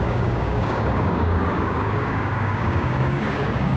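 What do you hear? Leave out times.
Steady road traffic noise, the rumble of passing cars and engines.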